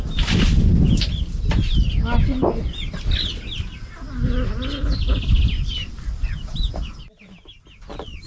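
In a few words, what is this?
chickens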